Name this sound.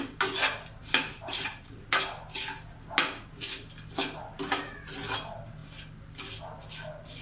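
pan stirring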